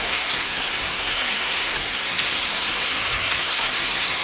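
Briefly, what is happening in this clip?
A small trickle of water falling between boulders and splashing into a shallow rock pool, a steady, even splashing.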